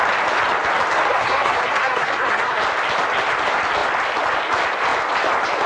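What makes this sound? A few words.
applause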